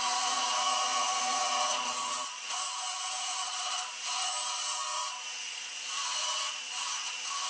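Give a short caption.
Electric motor spinning a polishing wheel, with a steady whine, as a metal microphone tube is pressed against it and scrubbed clean, adding a rough hiss.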